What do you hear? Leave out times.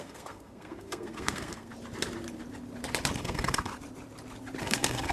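Domestic pigeons cooing, with loud bursts of wing flapping as the birds are let out of their coop and take off.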